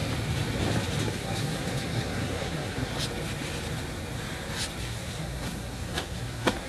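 A crumpled tissue dabbing and blotting a wet watercolor wash on paper: a few faint soft taps and rustles over a steady low hum.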